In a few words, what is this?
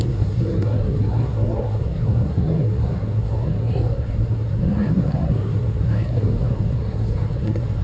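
car engine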